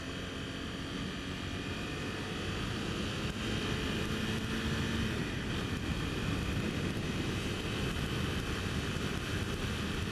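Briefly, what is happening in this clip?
Honda CBR250R's single-cylinder engine pulling as the motorcycle speeds up.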